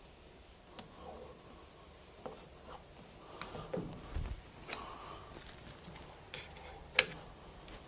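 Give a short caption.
Electrical tape being laid and pressed down along the edges of a resin printer's LCD screen: scattered light taps, rubs and small clicks.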